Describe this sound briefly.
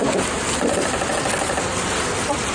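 Chickens clucking faintly in short, rapid trilling runs, the low contented calls of hens foraging.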